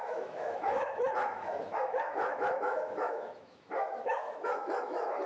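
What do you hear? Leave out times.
Several kennelled dogs barking and howling over one another.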